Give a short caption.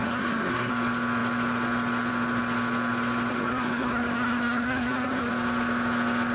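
Grizzly G0705 geared-head mill/drill running steadily, its motor and gearbox giving a constant hum and whine, while the table is hand-fed to take a light facing cut across an old vise.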